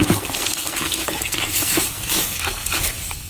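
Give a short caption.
Cola poured from a plastic bottle in a stream into a plastic tub, splashing into foaming cola and ice, with a few small knocks.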